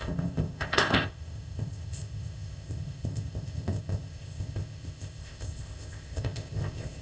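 Light clicks and taps of screws and plastic mounting parts being handled by hand, a cluster about half a second in and a few more scattered after it, over a steady low hum.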